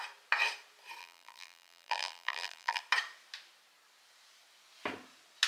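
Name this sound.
mortar and pestle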